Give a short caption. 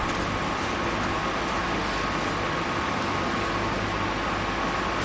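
Steady mechanical drone of running machinery, with a constant high tone over a low hum and no breaks.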